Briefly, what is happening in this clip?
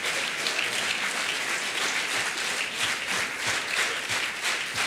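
Audience applauding steadily.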